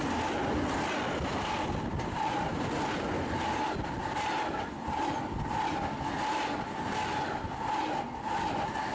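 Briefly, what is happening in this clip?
Double-stack intermodal freight train passing close by at about 71 mph: a loud steady rush of steel wheels on rail, with rapid rhythmic clacking as the cars' wheel sets go by and a steady high tone.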